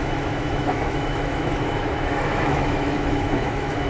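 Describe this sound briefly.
Seibu 2000 series electric commuter train running, heard from inside the car.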